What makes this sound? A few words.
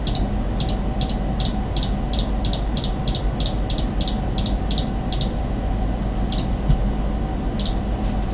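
clicking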